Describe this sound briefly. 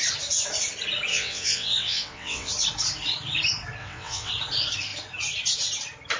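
Budgerigars chattering and chirping without pause: a dense run of rapid, high-pitched calls.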